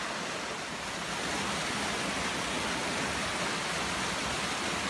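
Small waterfall pouring over rocks: a steady rush of falling water that grows a little louder about one and a half seconds in.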